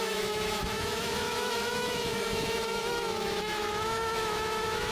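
Whine of a ZMR250 racing quadcopter's four brushless motors and propellers, heard from the camera on board, with the pitch wavering and dipping slightly as the throttle shifts through turns.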